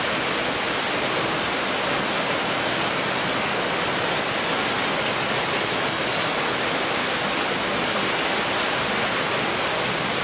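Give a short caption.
Steady, even rushing din of a fish processing line.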